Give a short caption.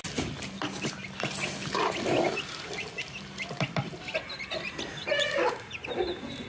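Chickens clucking, with a metal ladle knocking and scraping in a clay cooking pot, giving a few sharp clinks.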